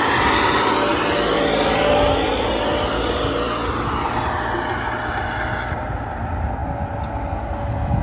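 Turbocharged diesel tractor engine running steadily under load while pulling a disc harrow through soil. About six seconds in the hiss in the higher tones drops away.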